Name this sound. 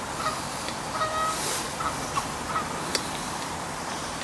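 bird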